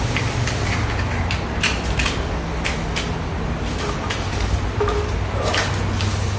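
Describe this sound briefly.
Scattered sharp clicks and scrapes of a hand tool working over the top of an old, weathered 283 Chevrolet small-block V8 to dig out debris, over a steady low hum.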